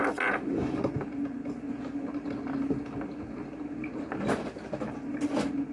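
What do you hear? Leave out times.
Scattered clicks and knocks of kitchen things being handled and set down.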